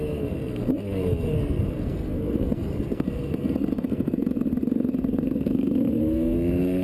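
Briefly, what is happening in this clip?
KTM 200 EXC's single-cylinder two-stroke engine, heard close from on board the bike, its revs rising and falling again and again.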